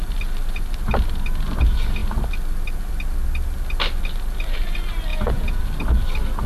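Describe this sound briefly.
A car's flasher ticking steadily and evenly, heard inside the cabin over the low rumble of the idling engine. Several dull low thumps come at irregular moments.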